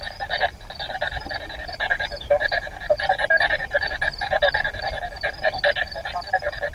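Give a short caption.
Spirit box (a radio scanner) sweeping rapidly through the band.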